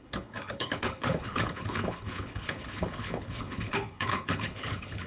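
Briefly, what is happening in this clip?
A screwdriver tightening the screws of a CPU heatsink onto a computer motherboard: a run of small metal clicks, taps and knocks.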